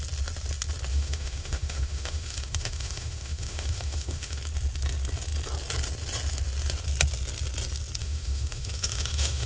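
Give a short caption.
Hands scrubbing and rubbing in snow.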